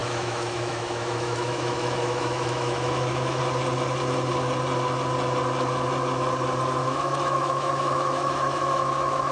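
Small radio-controlled boat's electric motor running steadily as it tows a line across the water: a continuous whine whose pitch creeps slowly higher and steps up near the end.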